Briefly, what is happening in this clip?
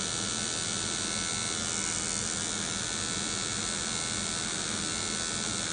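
Electric tattoo machine buzzing steadily as it inks the skin.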